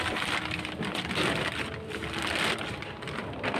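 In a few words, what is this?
dry leaves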